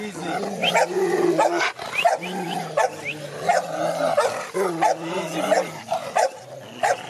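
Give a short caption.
Rottweilers barking over and over in quick succession, with whining and yelps mixed in.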